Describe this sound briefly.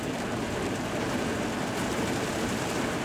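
Heavy thunderstorm rain falling steadily.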